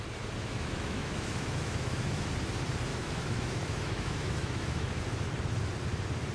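Steady rushing of floodwater pouring across a flooded street, swelling up over the first second and then holding level.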